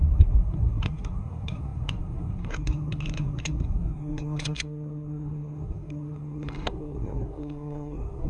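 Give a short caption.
A Taurus PT111 9mm pistol being handled.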